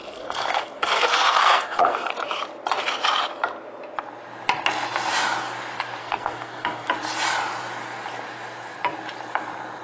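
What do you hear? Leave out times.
Wooden spatula stirring frozen blueberries coated in sugar and cornstarch in a stainless steel saucepan: uneven scraping with sharp clicks of the frozen berries against the metal.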